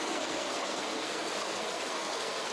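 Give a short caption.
A steady, even rush of water.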